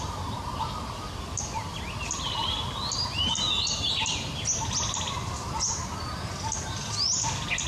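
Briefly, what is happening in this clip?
Wild birds chirping and calling continuously, many short, quick sweeping notes overlapping from several birds, over a steady low outdoor rumble.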